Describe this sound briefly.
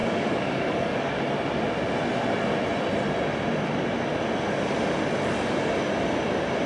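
Passenger coaches of a locomotive-hauled night train rolling past in an enclosed underground station as the train departs: a steady rumble of wheels with some clicking over rail joints and high, steady whining tones over it.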